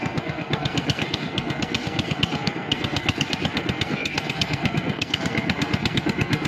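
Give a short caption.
Single-cylinder diesel engine of a two-wheel walking tractor running steadily under load, a rapid, even chugging of firing strokes, as its cage wheels churn through flooded paddy mud.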